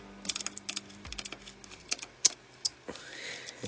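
Small screwdriver turning screws out of a circuit board's screw-terminal block: a run of small, irregular clicks and ticks of metal on metal.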